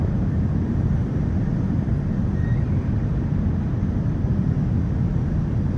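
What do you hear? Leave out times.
A ferry's machinery running: a loud, steady, low drone with no change in pitch.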